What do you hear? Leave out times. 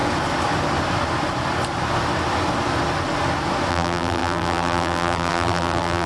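A loud, steady rushing noise with no pitch or rhythm.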